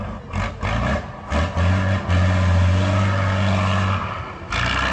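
Trial truck's diesel engine revving under load: a few short blips, then held at high revs for about two seconds as it climbs, putting out black smoke, before easing off. A short loud burst follows near the end.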